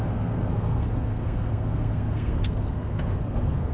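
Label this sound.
truck engine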